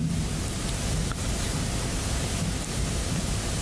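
A loud, steady hiss of noise with no tone or rhythm in it.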